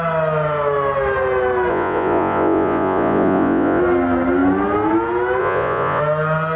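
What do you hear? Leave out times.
Air-raid siren wailing.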